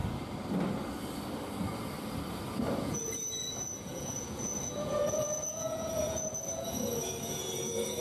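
A passenger train's wheels squealing against the rails over the rumble of the moving coaches. The squeal starts about two and a half seconds in: one shrill steady tone with other high squeals and lower wavering ones.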